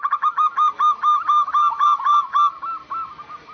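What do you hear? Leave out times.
Zebra dove (perkutut) cooing.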